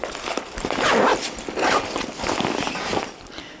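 Zipper on a recycled-plastic fabric backpack being pulled in a few short rasping strokes, with the bag's material rustling and a few small clicks, fading near the end.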